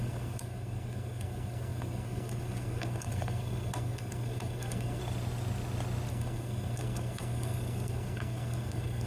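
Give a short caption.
Lock pick and tension wrench working the pins of a Medeco Biaxial lock cylinder.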